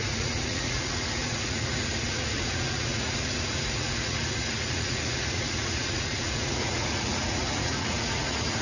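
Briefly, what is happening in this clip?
Anderson Stratos Pro CNC router running, its spindle head moving over a particleboard sheet: a steady, even noise of spindle and dust extraction.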